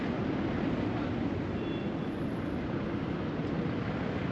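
Steady traffic noise, an even wash of sound without a clear single event.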